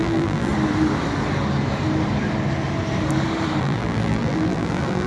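Steady outdoor background rumble, with faint distant voices and short held tones coming and going.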